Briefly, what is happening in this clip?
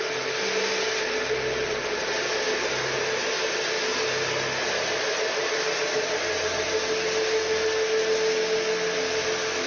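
Electric cylindrical-brush carpet scrubber running steadily, its motor holding one constant tone while the rotating brushes churn shampoo into a wet rug.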